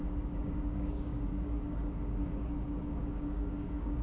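Inside a DFW Skylink people-mover car (Bombardier Innovia APM 200) running at speed along its elevated concrete guideway: a steady low rumble of its rubber tyres with a constant hum from the drive.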